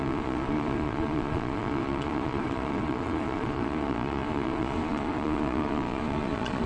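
Commercial induction cooker running under a concave wok of water: a steady hum from its fan and coil, with a few faint ticks.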